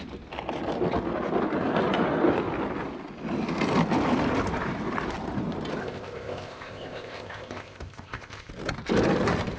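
Canoe hull scraping and rumbling as it is dragged over a concrete-plank boat ramp, in two long pushes and a shorter one near the end.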